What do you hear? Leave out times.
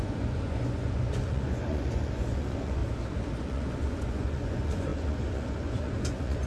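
Interior running noise of a Seibu 6000 series commuter train: a steady low rumble from the car.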